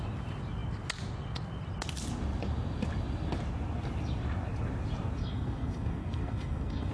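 Steady low rumble of wind on the microphone outdoors, with about five sharp knocks in the first half, the first the loudest.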